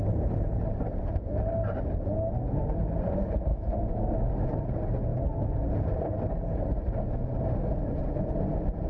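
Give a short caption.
Rally car engine heard from inside the cabin at speed, rising and falling in pitch as it revs up through the gears and drops back.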